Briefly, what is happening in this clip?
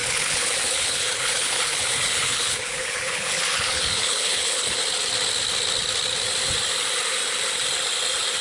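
Angle grinder with a sanding disc grinding the wood of a burl workpiece on a wood lathe, a steady grinding hiss.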